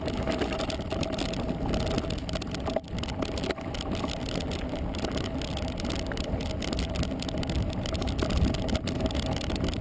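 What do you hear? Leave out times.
Mountain bike riding fast down a rough dirt and stony track: tyres on loose ground and the bike and camera mount rattling with many small knocks, over a rumble of wind on the microphone.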